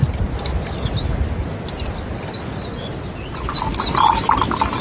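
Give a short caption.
Small birds chirping over a steady low rumble of wind on the microphone.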